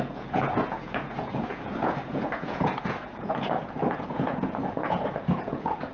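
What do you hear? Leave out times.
Basset Artésien Normand dogs gnawing and crunching raw meaty bones.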